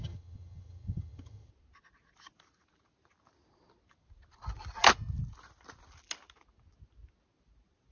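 Break-barrel .22 air rifle being loaded and readied: faint ticks as a pellet is seated in the breech, then a loud clack with a dull thump about five seconds in as the barrel is snapped shut, and one sharp click just over a second later.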